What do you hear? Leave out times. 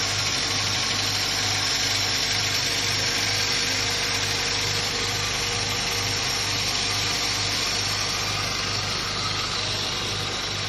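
Flat-die thread rolling machine running steadily, rolling threads onto bolt blanks.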